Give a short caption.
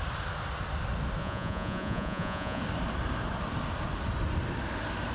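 Boeing 777-200ER's twin jet engines running at low taxi power as the airliner rolls along the taxiway: a steady rushing jet noise over a low rumble.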